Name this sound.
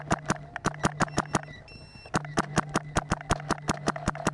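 paintball marker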